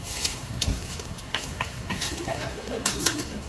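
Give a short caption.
Metal spatula scraping and clacking against a flat-top griddle as omelet-wrapped gimbap rolls are turned and pressed, over a low sizzle of egg frying in oil. A handful of sharp scrapes stand out, spread irregularly through.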